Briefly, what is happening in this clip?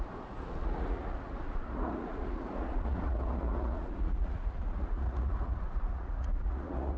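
Airbus A321-231's IAE V2500 jet engines rumbling as it climbs out after takeoff.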